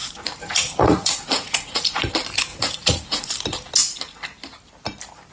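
Close-up eating sounds: irregular clicks and smacks of someone chewing a mouthful of rice, with occasional cutlery clinks on a plate and a couple of louder knocks.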